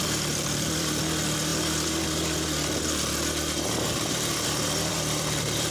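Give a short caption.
Motorcycle engine running at a steady pitch while riding a rough dirt track, with heavy wind and ride noise over it.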